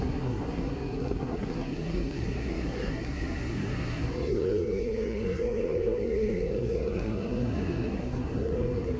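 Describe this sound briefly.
Yamaha YZF-R6 inline-four engine running hard on a race track, its pitch climbing and falling in steps as the rider accelerates, shifts gear and slows for corners. Heavy wind rushing over the microphone underneath.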